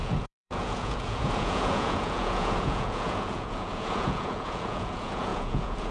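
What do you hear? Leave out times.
Heavy monsoon rain beating on a car's roof and windshield, a dense, loud, steady hiss with a low rumble of wind underneath.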